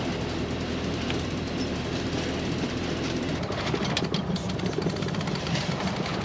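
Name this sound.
winch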